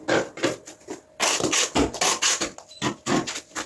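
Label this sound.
plastering tool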